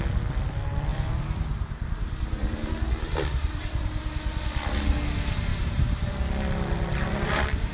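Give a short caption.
Minicopter Diabolo 550 electric RC helicopter, with an X-Nova 4020 motor and 557 mm main blades, flying: rotor buzz and motor whine that swing down and up in pitch several times as it passes and manoeuvres.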